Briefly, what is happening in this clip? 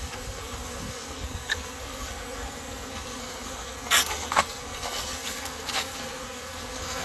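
Many honeybees buzzing around the hive entrances on a late-winter cleansing flight, a steady hum.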